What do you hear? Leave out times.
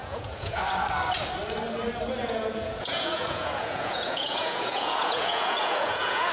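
Game sound in a basketball gym: a ball bouncing on the hardwood amid players' and spectators' voices echoing in the hall.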